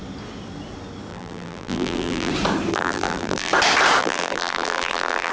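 Audience applause: a few scattered claps about two and a half seconds in, building quickly into full clapping, then cut off abruptly near the end.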